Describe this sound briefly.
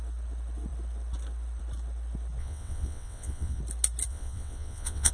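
Light crinkling and rustling of poly deco mesh being handled.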